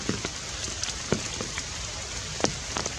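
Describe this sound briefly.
Steady rain falling, with many sharp, irregular drop impacts heard over the hiss.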